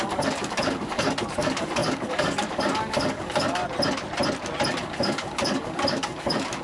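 Stationary engine running a belt-driven chakki stone flour mill, with a rapid, even knocking.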